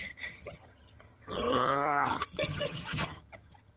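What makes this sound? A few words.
child laughter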